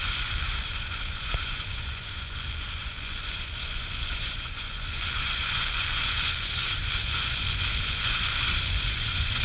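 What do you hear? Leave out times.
Motorcycle cruising at road speed: heavy wind buffeting on the microphone over the steady running of its engine.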